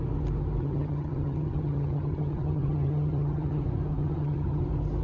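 Car engine and road noise heard from inside the cabin while cruising steadily at highway speed: an even, unchanging low drone.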